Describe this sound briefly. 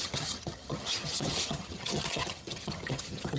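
Great Dane puppies play-fighting.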